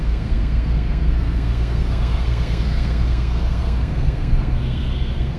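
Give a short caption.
Car driving in city traffic, heard from inside the cabin: a steady low engine and road rumble. A few short, high-pitched tones sound through it.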